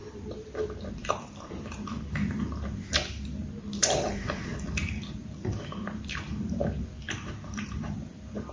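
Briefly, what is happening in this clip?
A person chewing and smacking their lips while eating fried plantain and fish by hand, with scattered sharp mouth clicks.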